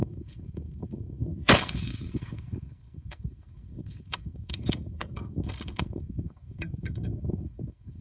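A single shot from a Lee-Enfield .303 bolt-action rifle about one and a half seconds in, with a short trailing ring. It is followed by a run of sharp metallic clicks and clacks as the bolt is worked to eject the spent case and chamber the next round, with a ringing clink near the end.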